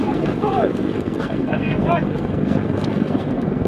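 Helicopter running steadily, a loud constant rotor and engine drone, with a couple of brief shouted words over it.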